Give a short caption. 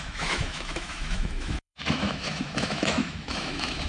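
Footsteps crunching and rustling through dry fallen leaves, irregular.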